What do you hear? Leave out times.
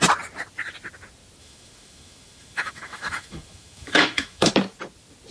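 Hard plastic surprise-egg capsule being handled and pulled open, with small plastic toy figures rattling inside.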